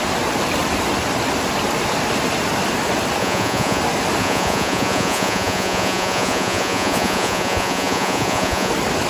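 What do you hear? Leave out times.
Steady rushing of a fast mountain river running over shallow rapids and around boulders.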